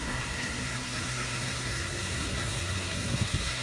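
A steady low mechanical hum with a few unchanging pitches, like an engine idling.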